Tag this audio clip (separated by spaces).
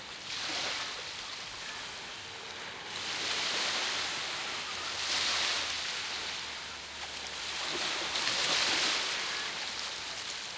Waves Beach Field-Recording Sea